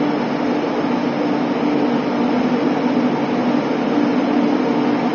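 A JR Kyushu 813 series electric train standing at the platform, giving off a steady hum over the station's background noise.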